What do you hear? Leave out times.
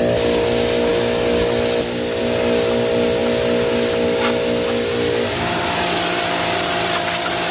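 Pressure washer running, its wand spraying a high-pressure water jet against a boat hull: a steady spray hiss over a humming drone that shifts pitch a few times.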